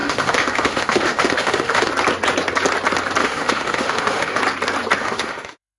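A group of people applauding, many hands clapping at once, which stops abruptly near the end.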